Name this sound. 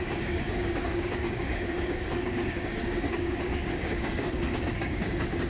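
freight train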